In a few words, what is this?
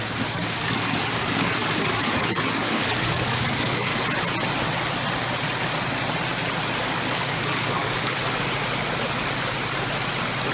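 stream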